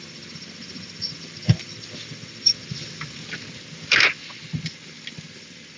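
Handling noises as a hand moves toys about on a blanketed pen floor: a soft knock, then a louder short scuffing knock about four seconds in and a couple of faint ones after it, over a low steady hum.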